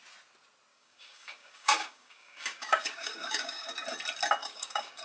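A small wire whisk stirs rapidly in a glass bowl, its wires clicking and rattling against the glass as fresh yeast is dissolved in warm water. A single clink comes about one and a half seconds in, just before the fast whisking starts.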